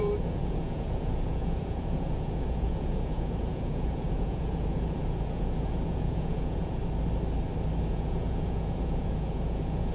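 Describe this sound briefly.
Steady road and engine noise inside a vehicle cruising at highway speed, heavy in the low end.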